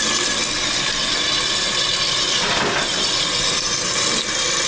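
Toilet tank refilling after a flush: the fill valve hissing steadily as water runs into the tank.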